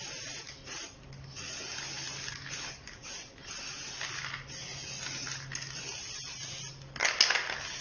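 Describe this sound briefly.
Aerosol spray can hissing in many short bursts, with a few longer, louder sprays among them.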